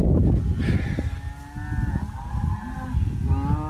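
A cow mooing: one long moo of about three seconds, starting about a second in and rising slightly in pitch near the end.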